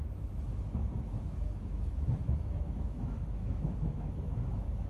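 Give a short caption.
Inside a Kawasaki & CSR Sifang C151A metro carriage under way: a steady low rumble of wheels on track.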